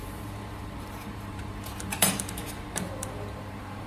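Thin metal sheets handled against a steel block and table: one sharp metallic clink about halfway through and a few lighter ticks after it, over the steady hum of the running laser welding machine.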